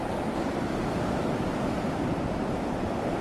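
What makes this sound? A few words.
surf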